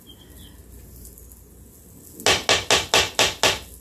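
A quick run of about eight sharp taps, a kitchen utensil knocked against a hard edge, starting about two and a half seconds in after near silence.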